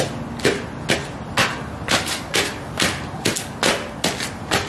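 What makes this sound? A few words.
footsteps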